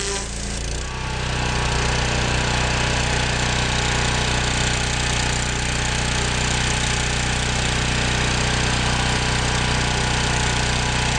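3000 psi pressure washer running with a turbo nozzle, its water jet blasting a deer hide as a steady machine hum under a loud, even hiss. The hiss thickens about half a second in and then holds steady.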